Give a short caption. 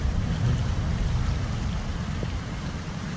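Wind buffeting the microphone over waves washing across a rocky reef shore.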